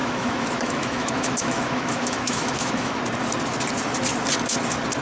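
Light scattered clicks and rustles of foam tape being handled and pressed onto the rim of a subwoofer's basket, over a faint steady hum.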